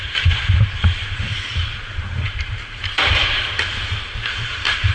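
Ice hockey rink sounds: skate blades scraping the ice, with scattered clacks of sticks and puck, the loudest a sharp crack about three seconds in, over dull low thuds.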